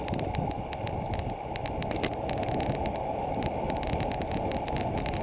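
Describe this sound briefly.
Wind buffeting the microphone of a bicycle-mounted camera, with tyre and road rumble, as the bicycle rides along a road. Two sharp knocks.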